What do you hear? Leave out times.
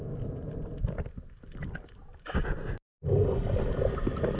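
Muffled underwater sound through a waterproof camera housing: water sloshing and gurgling in irregular swishes and rumbles, with a few short louder splashes.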